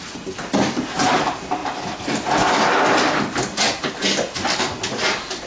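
Five-week-old golden retriever puppies playing on plastic play equipment: scattered knocks and clatters of paws and small bodies against hollow plastic, with a sharp knock about half a second in and a longer scraping noise around the middle.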